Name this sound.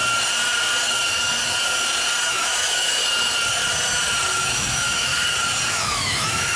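rotary buffer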